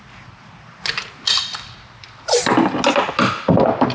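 Hand-held hydraulic crimper being worked to crimp a heavy uninsulated lug onto a battery cable: two sharp clicks about a second in, then a quick run of clicking and clacking in the second half.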